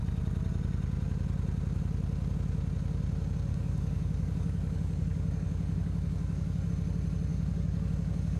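Yamaha V Star 1300's V-twin engine running at low road speed as the motorcycle rolls slowly, a steady low rapid pulsing.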